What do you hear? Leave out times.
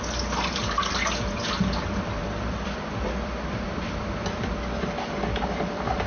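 Cake batter being made in a bowl.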